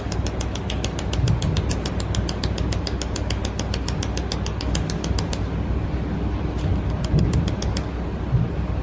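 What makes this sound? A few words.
laser welder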